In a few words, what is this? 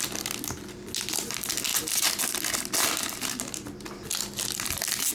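card pack wrapper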